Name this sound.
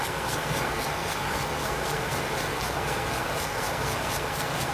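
brush scrubbing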